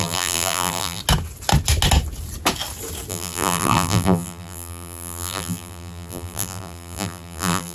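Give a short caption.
A small hammer tapping a pin through the coffee grinder's metal body into its wooden base.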